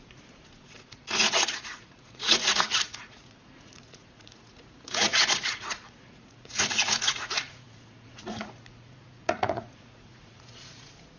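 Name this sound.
knife chopping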